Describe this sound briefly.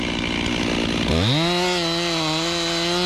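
Gas chainsaw cutting into an oak trunk.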